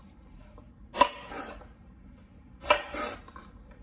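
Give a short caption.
Chef's knife cutting mini sweet peppers on a wooden cutting board.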